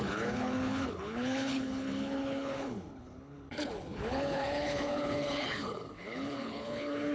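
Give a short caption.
Snowmobile engines revving up and easing off again and again as the sleds are ridden through deep powder snow.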